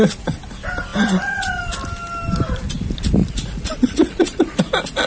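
Thumb repeatedly flicking the flint wheel of a gas lighter that is out of gas, giving sharp clicks as it throws sparks onto a cigarette paper. A rooster crows once about half a second in, a call lasting nearly two seconds.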